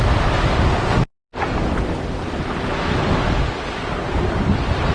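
Small waves washing onto a sandy beach, with wind rumbling on the microphone. The sound cuts out completely for a moment about a second in, then comes back.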